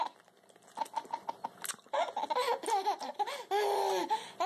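Toddler laughing in short high-pitched bursts, with a longer drawn-out laughing squeal about four seconds in. A few soft clicks come about a second in, before the laughter starts.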